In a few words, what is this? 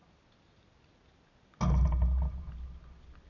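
impact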